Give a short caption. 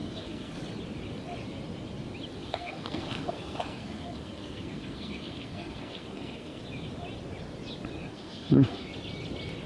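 Birds chirping faintly.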